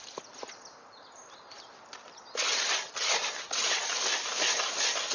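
Hands kneading and mixing damp method-feeder groundbait in a bowl: a loud gritty rustling that starts suddenly about two seconds in and carries on. Before it, only a couple of small clicks.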